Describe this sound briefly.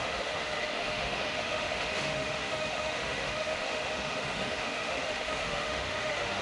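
PM-940 CNC mill running steadily: a continuous mechanical hum with several steady whining tones over it.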